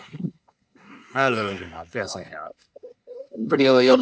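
A person's voice making short wordless sounds in three stretches, the last and loudest near the end.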